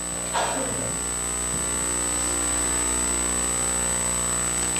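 Steady electrical mains hum and buzz with a constant high-pitched whine, slowly getting a little louder; a brief faint sound just under a second in.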